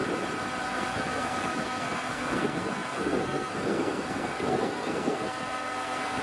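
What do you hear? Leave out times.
Kubota DC-105X combine harvester's diesel engine running steadily while the unloading auger discharges rice grain. There is a steady whine over a dense, even mechanical rumble.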